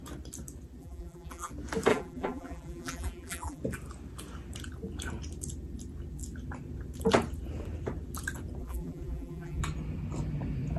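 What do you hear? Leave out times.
Close-up mouth sounds of eating fried chicken: wet smacking and chewing in quick, irregular clicks.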